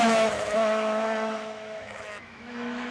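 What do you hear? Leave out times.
Citroën C2 R2 rally cars' four-cylinder engines revving hard as each car passes, the pitch climbing and dropping again and again with gear changes and lifts for the corners. Several cars in turn, with abrupt cuts between the passes.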